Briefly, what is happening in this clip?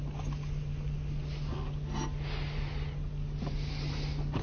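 Boat motor idling, a steady low hum under wind and water noise.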